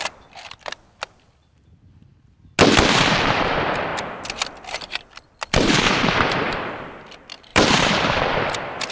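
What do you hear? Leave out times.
.303 Lee-Enfield bolt-action rifles firing at a range.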